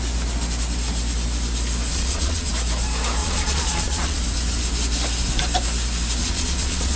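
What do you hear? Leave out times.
A steady low hum with an even hiss over it, unchanging throughout, with a few faint light knocks here and there.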